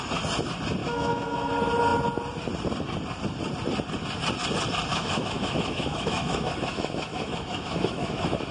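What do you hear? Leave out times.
Passenger train running steadily, heard from inside a moving coach: continuous wheel-and-rail noise and rushing air.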